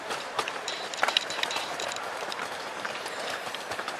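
Footsteps on a hard terminal floor, irregular sharp clicks over the steady murmur of a busy airport hall.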